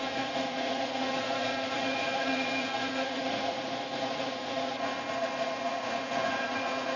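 CNC machining centre's spindle driving a three-flute carbide endmill through 6061 aluminium under flood coolant: a steady whine with several held tones over the spray of coolant. The whine cuts off near the end.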